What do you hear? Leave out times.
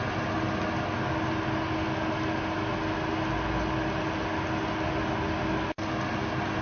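Steady mechanical hum of an electric oven's fan running.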